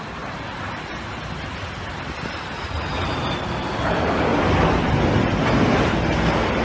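Jet airliner engine noise from a landing Airbus A330, steady at first and growing louder about three and a half seconds in, around touchdown, as reverse thrust is applied.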